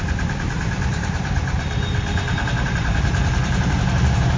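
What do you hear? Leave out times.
A steady low mechanical hum of a running motor, heard from inside a car at a fuel pump while fuel is being dispensed.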